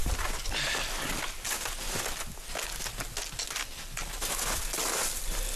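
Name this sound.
footsteps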